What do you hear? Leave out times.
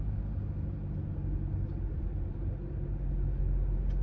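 A car driving.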